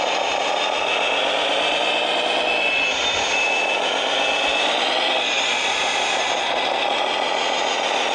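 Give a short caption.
Simulated diesel engine sound from a 1/14-scale RC wheel loader's sound module, playing through a small speaker and revving up and back down again and again as the loader works.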